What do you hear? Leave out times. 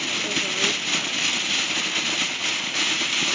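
Ground fountain firework spraying sparks with a steady loud hiss and dense crackling.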